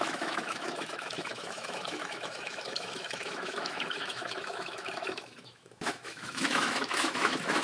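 Liquid for a 50-50 antifreeze and distilled water coolant mix being poured into a container. A steady pour stops about five and a half seconds in, and a second, shorter pour follows.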